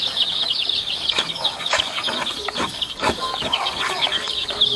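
A crowd of baby chickens peeping continuously, many short falling chirps overlapping in a dense chorus, with a few light taps scattered through it.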